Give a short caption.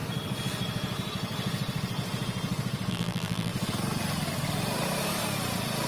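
TVS Ntorq 125 scooter's single-cylinder four-stroke engine running at idle with a steady pulsing exhaust note.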